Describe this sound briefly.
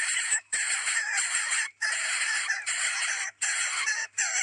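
Coucal nestlings giving harsh, raspy begging calls, a dense run of sound broken by brief, abrupt gaps.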